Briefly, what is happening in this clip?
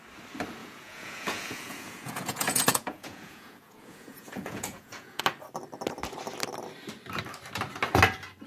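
Handling clatter on a workbench: a string of knocks, clinks and rustles as small metal cans and other items are picked up, moved and set down.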